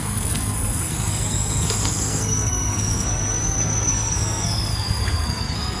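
A large vehicle's engine running steadily at idle: a low rumble over a steady hiss.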